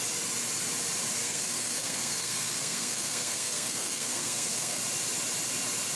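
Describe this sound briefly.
KOMO CNC router running: a loud, steady hiss and whine from its spindle and vacuum.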